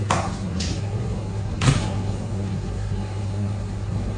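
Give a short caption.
Metal palette knife scraping and tapping on a metal cake turntable while smoothing icing: a few short sharp clicks.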